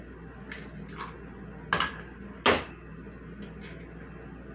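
Eggs being cracked on a glass mixing bowl: a few sharp taps, the two loudest a little under a second apart near the middle, with fainter clicks of the shell being pulled apart.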